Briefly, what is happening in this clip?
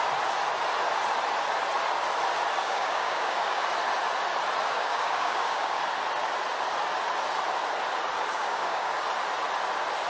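A large congregation all praying aloud at once, their overlapping voices merging into a steady, loud roar.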